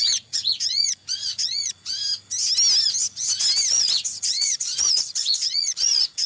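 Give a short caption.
Excited chattering of kolibri ninja (van Hasselt's sunbird) mixed with calls of the sogok ontong (little spiderhunter), a dense, fast stream of short, high, arched chirps and sharp ticks. It is a looped lure recording of agitated calls, played to draw sunbirds, spiderhunters and other small birds in.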